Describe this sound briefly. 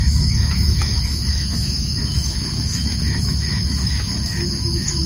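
Forest ambience: insects keep up a steady high drone while birds chirp, with a low background rumble.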